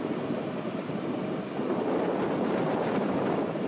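Steady rumbling noise of a vehicle driving along a paved road, heard from on board, a little louder from about halfway through.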